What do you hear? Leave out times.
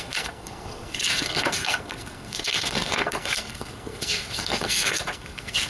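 Pages of a glossy CD photo booklet being turned by hand.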